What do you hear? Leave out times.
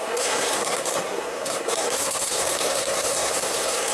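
WAGO push-in connector joining copper to aluminium wire under a high test current, over a steady electrical hum.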